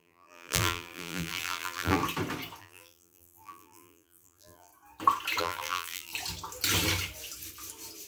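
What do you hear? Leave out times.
Dishwater splashing and sloshing in a stainless steel sink in three loud spells as utensils are washed.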